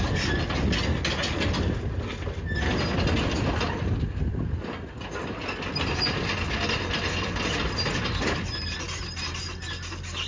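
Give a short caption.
Sany SY60C mini excavator's diesel engine running steadily.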